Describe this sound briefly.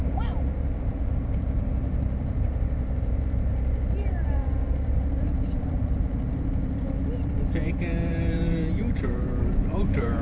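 Steady low rumble of a 1983 motorhome's engine and road noise heard inside the cab while driving, with faint wavering sounds over it.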